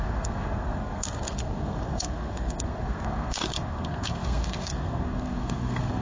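Light handling noises: a few soft clicks, then a short rustling peel about three seconds in as the clear backing is pulled off a small adhesive Velcro strip.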